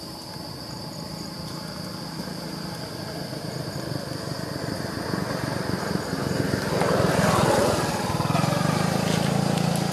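A motor vehicle engine approaching, getting louder to a peak about seven and a half seconds in, then easing off a little, over a steady high chirping of insects.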